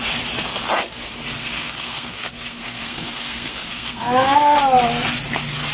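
Clear plastic wrapping crinkling and rustling as hands pull and tear at it, with a few sharper crackles. About four and a half seconds in, a child gives a short wordless call that rises and falls in pitch.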